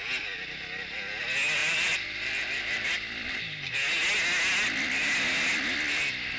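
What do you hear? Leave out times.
Onboard sound of a KTM 250 four-stroke motocross bike, engine revving up and down with wind noise over the camera.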